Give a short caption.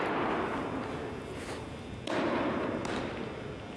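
Baseball pitches popping into catchers' mitts, a series of sharp cracks each ringing out in a long echo off the gymnasium walls.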